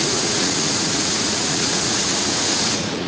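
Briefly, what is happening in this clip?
Air hissing.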